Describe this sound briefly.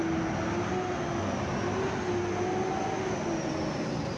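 Semi-truck tractor driving slowly past close by: a loud, steady engine noise with a held droning tone over it.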